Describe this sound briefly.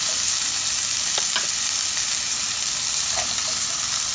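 Prawns, pork belly and garlic sizzling in oil in a nonstick pan as they are stir-fried with a wooden spatula: a steady hiss with scattered short knocks and scrapes of the spatula against the pan.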